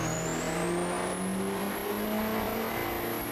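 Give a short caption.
Duramax 6.6-litre turbo-diesel V8 running hard under load on a chassis dyno pull.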